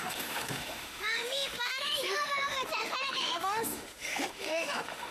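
Children shouting and squealing over water splashing in a swimming pool. The loudest high-pitched calls come from about one to three and a half seconds in.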